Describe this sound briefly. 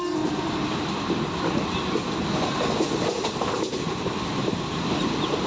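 Passenger train running at full speed, heard from the coach doorway: a steady rumble with wheel clatter over the rail joints.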